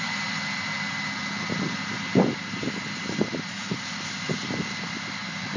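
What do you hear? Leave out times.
Combine harvester running in a corn field.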